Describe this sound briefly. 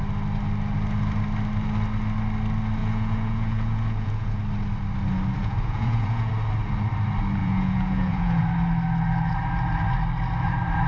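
Mazda MX-5 race car's four-cylinder engine running hard under racing load, heard from the cockpit, its pitch climbing slowly and dropping sharply a few times as the driver changes gear or lifts. Steady road and wind noise runs underneath.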